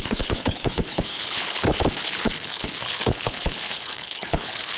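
Fireworks going off at close range: rapid, irregular bangs over a steady crackling hiss, thinning out toward the end.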